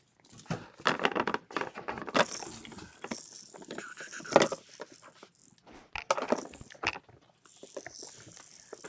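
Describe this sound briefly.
Irregular rustling, scraping and small clicks as kittens are handled and petted and move about.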